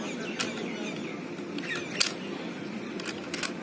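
Metal parts of an INSAS rifle's action being handled: about six sharp clicks at irregular intervals, the loudest a little over halfway through.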